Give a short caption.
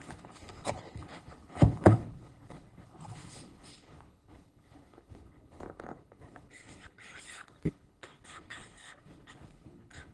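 Hands handling a cardboard mailer box and its shredded paper filler: rustling and light scraping.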